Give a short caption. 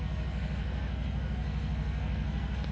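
A site generator's engine running steadily with a low, even drone.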